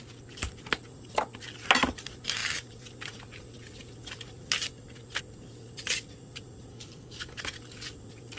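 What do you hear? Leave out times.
Scattered clicks and knocks of vegetables being set down and handled.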